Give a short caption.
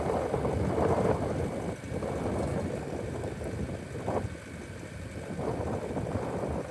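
Diesel engine of a 2014 Bobcat S530 skid steer loader running while its loader arms lift and tilt the bucket.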